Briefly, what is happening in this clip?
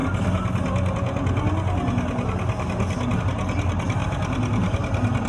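John Deere 730's two-cylinder engine running steadily under heavy load, a fast, even popping exhaust beat, as the tractor drags a weighted pulling sled.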